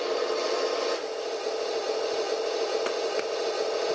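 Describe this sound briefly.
Radio-controlled model Abrams tank running: a loud, steady whirring and rattling of its motors and gears as the turret traverses.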